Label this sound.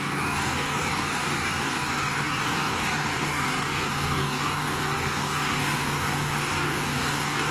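bulldozer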